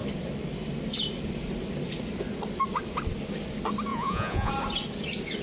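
Chickens clucking in a few short calls, starting about halfway in, with a few light clicks before them.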